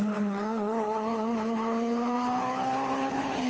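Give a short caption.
Small hatchback rally car's engine under load through a hairpin.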